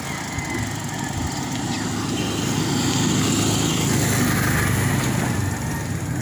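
A motorcycle passing close by: its engine grows louder to a peak about halfway through and then fades away.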